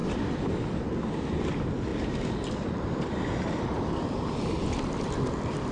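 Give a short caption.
Steady wind rumble on the microphone over the wash of the sea and surf breaking around the kayak.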